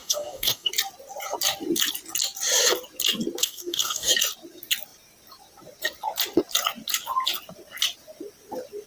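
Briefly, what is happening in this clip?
Close-miked eating of hand-mixed rice and fish curry.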